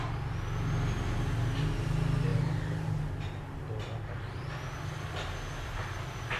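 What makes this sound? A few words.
background rumble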